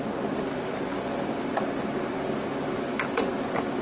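A few small sharp clicks from cables and connectors being handled at a CNC stepper driver board, over a steady hum.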